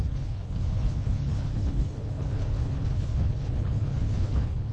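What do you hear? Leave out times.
Suzuki 50 hp four-stroke outboard running at a steady cruising drone as the small boat runs through chop, with water rushing along the hull and wind buffeting the microphone.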